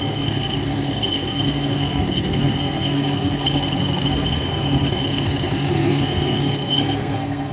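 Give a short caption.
A metal-cutting machine tool running with a steady, high-pitched squeal over a low hum.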